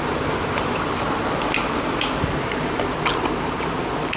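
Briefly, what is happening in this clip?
Two people eating rice and chicken curry by hand: chewing and biting.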